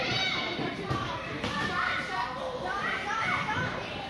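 Children shouting and calling out during a youth indoor soccer game, their voices overlapping in a large hall, with a couple of thuds from play about one and a half seconds in.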